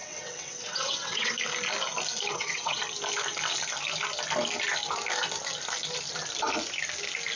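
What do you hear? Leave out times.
Peyaju fritters deep-frying in hot oil.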